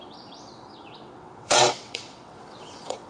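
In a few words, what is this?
air rifle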